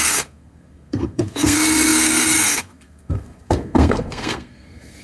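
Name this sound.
power drill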